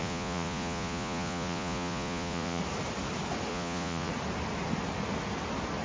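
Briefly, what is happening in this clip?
Steady rushing of a small mountain creek spilling over rocks in little cascades.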